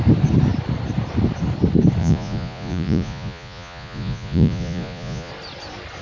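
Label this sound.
propeller plane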